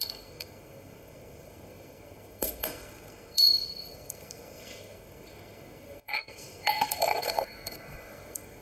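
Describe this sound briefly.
A small glass jar of instant coffee clinking and tapping against a stainless steel pot as the powder is shaken out.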